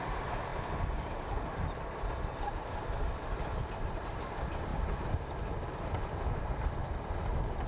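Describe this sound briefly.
Komatsu crawler bulldozer working: its diesel engine runs steadily under load while the steel tracks clatter as the blade pushes and spreads dirt.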